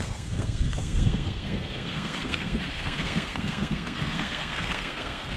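Wind rushing over the microphone of a handlebar camera, with the steady rumble and hiss of mountain-bike tyres rolling over loose volcanic gravel on a fast descent. The sound starts at the beginning, as the bike gets rolling.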